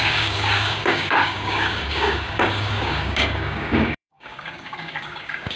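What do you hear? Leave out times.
Metal spatula stirring yogurt into a sizzling chili-tomato masala in a frying pan, with about five sharp scrapes and knocks against the pan.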